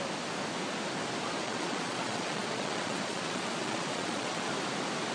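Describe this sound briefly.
Steady rush of water pouring down the Croton Dam's stepped spillway in heavy flow.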